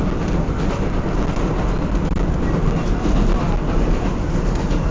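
Inside an R188 subway car on the 7 line, the train running: a loud, steady rumble of wheels on rail, with faint clacks running through it.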